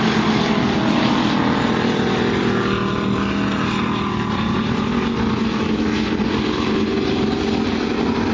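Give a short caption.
Several IMCA hobby stock race cars' engines running hard around a dirt oval, the pitch rising and falling as the cars accelerate and lift for the turns.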